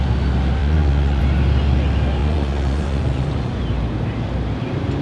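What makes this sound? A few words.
outdoor ambience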